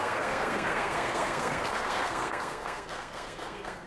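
Audience applauding, the clapping thinning out and stopping near the end.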